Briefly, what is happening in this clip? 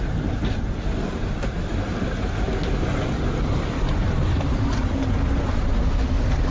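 Wind and water noise aboard a sailboat under sail in about 20 knots of apparent wind.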